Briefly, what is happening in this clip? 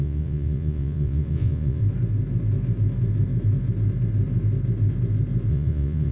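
Steady low rumble from a documentary soundtrack played back through a lecture hall's speakers, starting abruptly as playback begins.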